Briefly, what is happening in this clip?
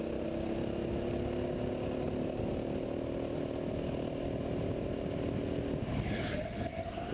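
Go-kart engine running hard, heard from onboard the kart: its pitch climbs steadily along the straights and drops briefly a few times as the throttle is lifted for corners.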